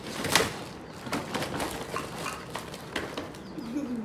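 Plastic packaging crinkling and rustling as toy kitchen pieces are unwrapped, with a sharp rustle about half a second in and scattered crinkles after. Near the end, bagged plastic toy parts slide out of a tipped cardboard box.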